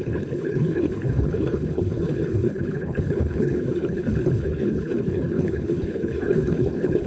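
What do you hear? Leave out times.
Steady, loud underwater rumble of air bubbles streaming out of surface-fed diving helmets, heard through a waterproof camera case.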